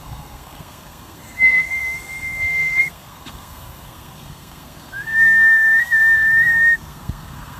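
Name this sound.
whistling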